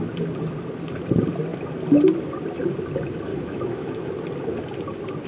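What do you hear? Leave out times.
Scuba diver's exhaled air bubbling out of the regulator underwater, a low gurgling that swells in surges.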